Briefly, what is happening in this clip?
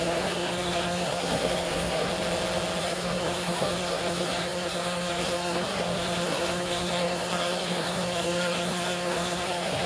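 Remote-controlled helicopter's motors and rotors running steadily, heard from the aircraft itself: a constant hum with a few held tones over a hiss.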